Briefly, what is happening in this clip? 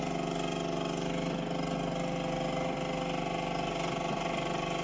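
Small quad bike engines running, their pitch rising and falling as the riders throttle on and off, heard through a television's speaker.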